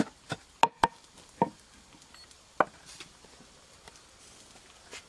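Wooden pestle knocking in a mortar: about six sharp knocks in the first three seconds, then only faint handling sounds as shredded green mango is tipped in and mixed by hand.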